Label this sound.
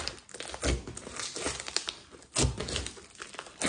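slime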